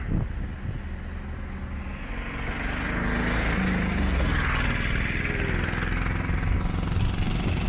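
Engine and road noise of an open safari jeep driving along a paved road, heard from on board. It grows louder about two and a half seconds in.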